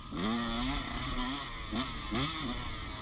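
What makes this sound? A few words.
dirt bike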